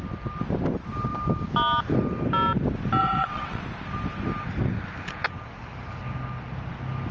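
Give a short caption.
Backup alarm of a Sperry Rail Service hi-rail inspection truck beeping steadily as the truck reverses along the track.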